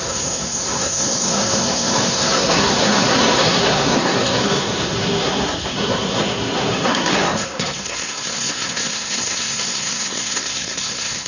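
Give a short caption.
A 'Fontastic' cat.1 fountain firework hissing as it sprays sparks, with scattered crackles.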